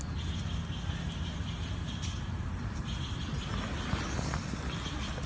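Steady outdoor background noise: a low rumble with hiss throughout, and a faint high thin tone that comes and goes.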